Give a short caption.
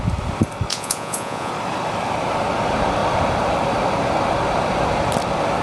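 Tower fan running.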